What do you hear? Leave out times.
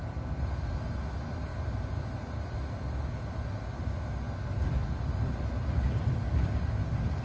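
Cabin noise of a Mercedes-Benz Citaro C2 G articulated city bus under way: a steady low rumble of engine, drivetrain and tyres on the road, with no distinct events.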